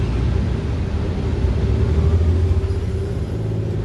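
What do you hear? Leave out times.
Onboard a TTC city bus while it drives: steady low engine and road rumble.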